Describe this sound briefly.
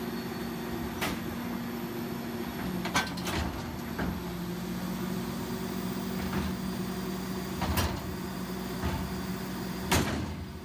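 Rear-loader garbage truck emptying a steel dumpster.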